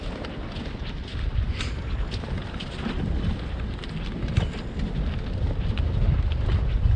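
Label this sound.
wind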